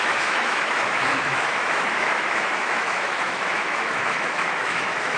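Audience applauding: a steady, dense clatter of many hands clapping.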